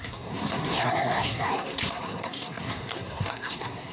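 Voices in the street, with a high voice calling out about a second in, over the slap of flip-flop footsteps on concrete.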